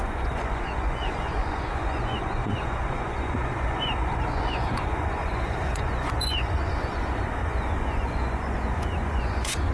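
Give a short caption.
Distant jet engines of a taxiing Airbus A310 running at idle: a steady low rumble.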